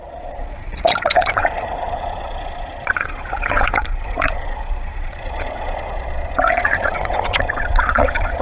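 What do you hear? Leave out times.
Seawater sloshing and gurgling around an action camera held at and just under the surface, heard through its waterproof housing.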